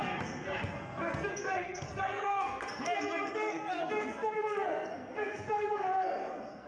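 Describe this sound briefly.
Basketball dribbled on a gym floor, its bounces echoing in a large hall.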